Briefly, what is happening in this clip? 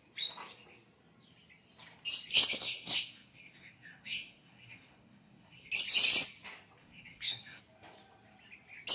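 Young Javan myna calling.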